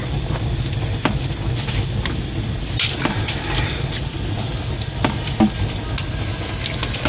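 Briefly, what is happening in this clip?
Dry wood cracking and crackling in sharp, irregular snaps: dry branches being broken by hand and a small wood fire burning.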